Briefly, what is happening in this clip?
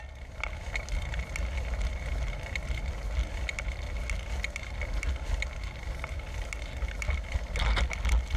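Bicycle riding noise: a steady low wind and road rumble with frequent irregular rattling clicks and a faint steady high whine.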